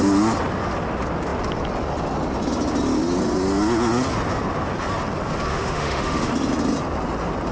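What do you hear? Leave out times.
Yamaha YZ125X two-stroke dirt bike engine under load, revving up and falling back again and again as the throttle is worked and gears change through the lap.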